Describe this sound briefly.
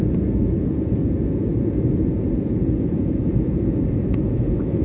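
Steady cabin noise of a jet airliner in flight after take-off, engines and airflow heard from a window seat over the wing: a loud, even, low rumble with a faint steady hum.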